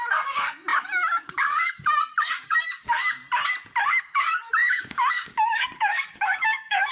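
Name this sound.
dog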